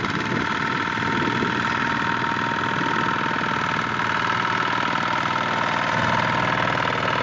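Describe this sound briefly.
Two-wheel walking tractor's single-cylinder diesel engine running under load while pulling a loaded trailer, its pitch rising and falling.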